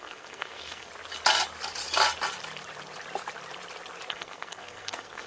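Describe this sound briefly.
Vegetable curry simmering and sizzling in a steel karahi, with a steel spoon clinking against the pan and a steel bowl as gravy is ladled out.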